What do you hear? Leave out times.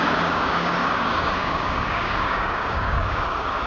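Steam locomotive and its train of coaches running into a station: a steady rushing sound with no distinct chuffs, with wind buffeting the microphone.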